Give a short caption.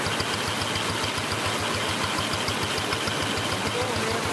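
Small motorcycle engine running steadily with an even, rapid pulse, carrying a sidecar tricycle through floodwater.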